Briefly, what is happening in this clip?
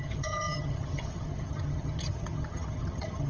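Scattered light clicks and clinks of greenhouse frame tubes and connectors being handled and pushed together.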